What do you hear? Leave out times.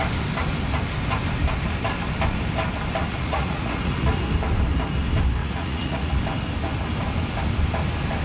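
Union Pacific 844, a 4-8-4 steam locomotive, running past close by with a loud, fast, even beat.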